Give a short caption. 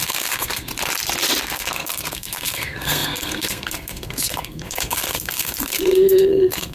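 Shiny plastic blind-bag wrapper crinkling continuously as it is handled and pulled open by hand.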